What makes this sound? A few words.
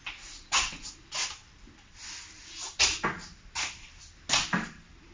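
footsteps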